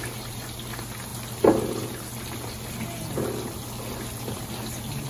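Cornstarch-coated chicken pieces shallow-frying in a pan of oil, sizzling and bubbling steadily over high heat, the oil cooled by the load of chicken. A short, louder sound stands out about one and a half seconds in.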